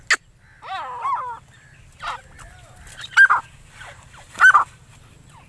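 Young grey francolins, about four months old, giving short, harsh calls several times: a wavering call about a second in, then two louder calls past the middle.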